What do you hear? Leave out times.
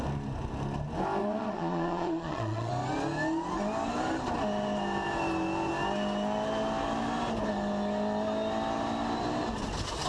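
Ford Escort RS2000 rally car heard from inside the cabin at full stage pace, the engine revving up and dropping back again and again as it is driven hard through the gears.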